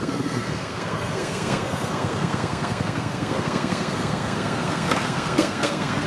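Steady street traffic noise, with a few light clicks about four and a half to five and a half seconds in.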